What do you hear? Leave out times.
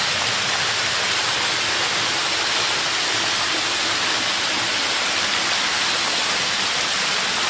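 Steady rushing and splashing of a thin, low-flow waterfall falling about 15 m into a rock pool.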